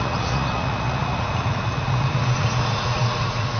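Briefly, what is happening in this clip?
A small motor running steadily with a low, even hum.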